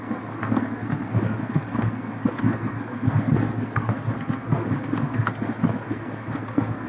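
Computer keyboard typing: a run of quick, irregular key clicks over a low steady hum.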